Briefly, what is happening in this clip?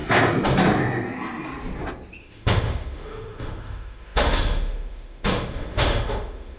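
A door being banged on over and over.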